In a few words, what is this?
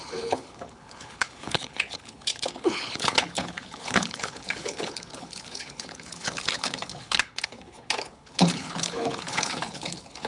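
wiring harness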